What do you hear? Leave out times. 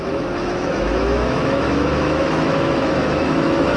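Diesel engine of a Solaris Urbino 15 city bus idling steadily.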